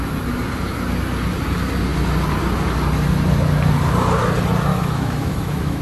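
Low rumble of a distant motor vehicle, growing louder around the middle and easing off again.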